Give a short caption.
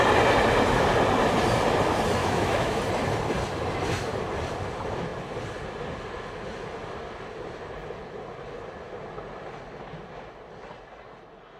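A JR Freight container train hauled by an EF510 electric locomotive passing close by on the track.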